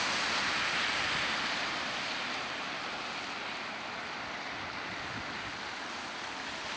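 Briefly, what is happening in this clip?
Cars' tyres swishing through standing floodwater on a road, over a steady rush of water.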